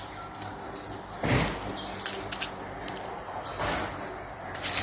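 Insects chirping in a steady, high, pulsing drone, with a few soft rustles over dry leaf litter.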